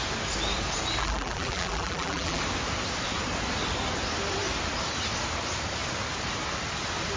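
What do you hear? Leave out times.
Steady outdoor background noise with faint, indistinct voices now and then, and a low rumble that grows stronger late on.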